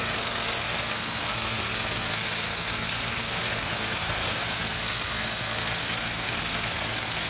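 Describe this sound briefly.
Vintage crawler tractor's engine running steadily as it pulls a working elevating scraper through dirt.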